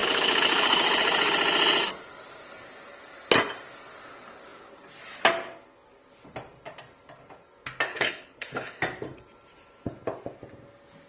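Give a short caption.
Hand turning tool cutting a spinning ash blank on a wood lathe: a loud scraping hiss in two runs.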